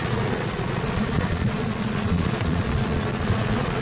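A colony of honeybees buzzing steadily over the open hive frames.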